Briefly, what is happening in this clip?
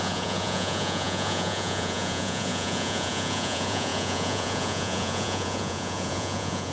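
Large John Deere tracked tractor's diesel engine running with a steady low drone under heavy load as it pulls an 8-metre HORSCH Tiger deep cultivator working the soil down to about 35 cm.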